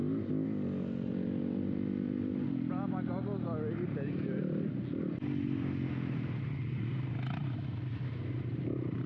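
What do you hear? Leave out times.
A Yamaha dirt bike's engine is ridden hard over rough ground, with the revs rising and falling continuously as the throttle is worked.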